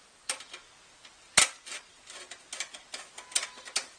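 Light, irregular metallic clicks and ticks from screws being driven with a screwdriver into the sheet-metal chassis under an optical drive, with one sharper click a little under one and a half seconds in.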